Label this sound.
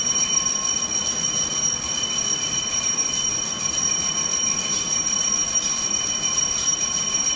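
altar bells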